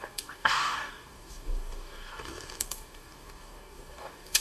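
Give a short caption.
Three quiet sips of hot coffee drawn in noisily from a mug, with a few small clicks between them.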